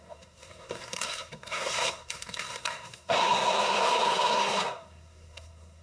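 Plastic vacuum-sealer bag rustling as it is laid across the machine, then the sealer's built-in slide cutter drawn across the bag to cut it from the roll: a loud, steady rasp lasting about a second and a half that starts abruptly about halfway through.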